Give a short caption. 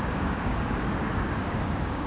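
Steady road traffic noise, a continuous rush of passing vehicles on the nearby road.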